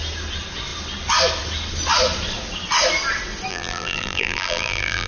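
A dog barking four times at uneven intervals, a single sharp bark each time.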